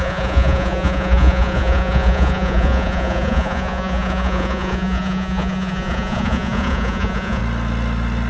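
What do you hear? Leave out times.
Heavy diesel engine of earth-moving machinery running steadily, its sound shifting in strength several times as the machine works.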